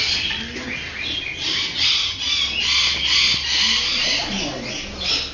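Many birds chirping and squawking in a dense, continual chatter, with low cooing from pigeons about two-thirds of the way in.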